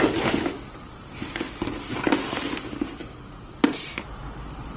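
Hands handling a Louis Vuitton Petit Noé bag and pulling its leather drawstring tight: rustling and rubbing, loudest in the first second, then fainter, with a single sharp click about four seconds in.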